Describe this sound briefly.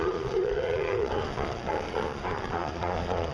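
Steam locomotive sounds.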